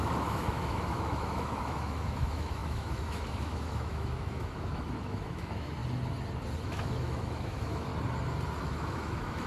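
Steady rumble of road traffic.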